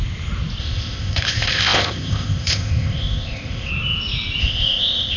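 Outdoor ambience: a steady low rumble with birds chirping faintly, and a few brief clicks about one and a half to two seconds in.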